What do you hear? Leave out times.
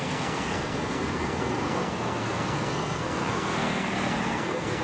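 Busy street ambience.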